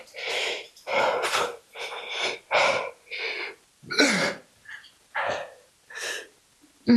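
A man breathing hard and forcefully in short, sharp puffs, about a dozen in a row, in time with the reps of a dumbbell lateral raise set. A strained grunt with a falling pitch comes about halfway and another near the end.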